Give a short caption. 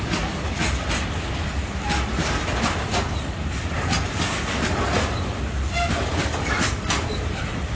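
Indian Railways freight train wagons rolling past close by at speed: a loud steady rumble with a stream of sharp clicks and clacks from the wheels over the rail joints.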